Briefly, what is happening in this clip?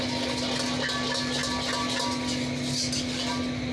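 Busy restaurant kitchen at the wok station.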